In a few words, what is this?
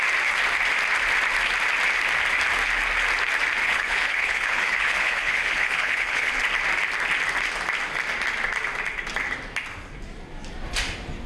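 applause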